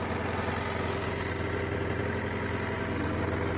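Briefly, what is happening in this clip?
Honda GX690 air-cooled V-twin four-stroke engine running steadily.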